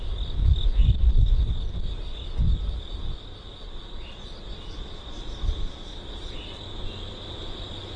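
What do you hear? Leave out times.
Insects chirring steadily in a fast, even pulse.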